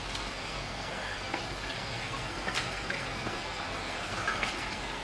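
Brine dripping and trickling off a plastic ladle and wet sliced pickled bamboo shoots as they are scooped from a bucket into a bowl, with a few light scattered clicks and splashes.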